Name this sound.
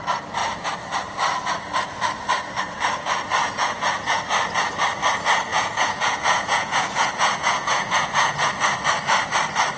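model locomotive soundcard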